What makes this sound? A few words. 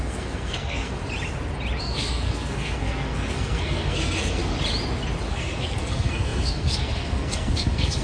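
sparrow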